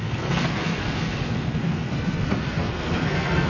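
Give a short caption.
Wind and sea noise rushing around a sailing catamaran's cockpit in strong wind.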